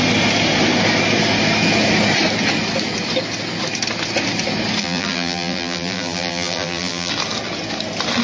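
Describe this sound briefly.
A heavy machine's engine running steadily while it breaks up wood.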